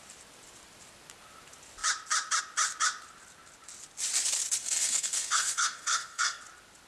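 Short harsh animal calls in quick succession, five in about a second, then a longer, denser run of them about four seconds in, mixed with a rustling noise.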